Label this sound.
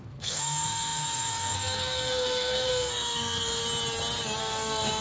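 angle grinder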